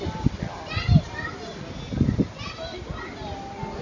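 Distant high-pitched voices chattering in short bursts, about a second in and again near three seconds, with low bumps of wind or handling on the microphone.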